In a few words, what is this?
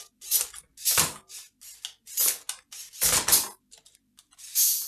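pneumatic system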